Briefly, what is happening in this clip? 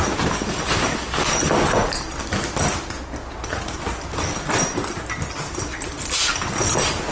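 Puppy pawing and scrabbling at the mesh door of a soft-sided fabric crate: irregular scratches, scrapes and knocks.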